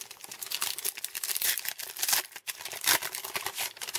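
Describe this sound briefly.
Hands tearing open and crinkling a baseball-card pack wrapper and handling the cards.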